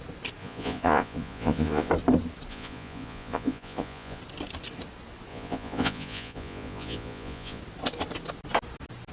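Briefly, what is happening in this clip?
Masking tape being trimmed with a snap-off craft knife and pressed onto a painted metal balance frame: soft scraping, rustling and handling noises.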